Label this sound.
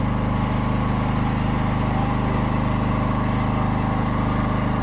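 engine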